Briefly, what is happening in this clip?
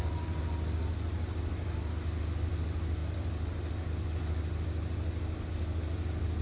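Fast passenger ferry's engines running with a steady, deep drone as the vessel manoeuvres away from the pier.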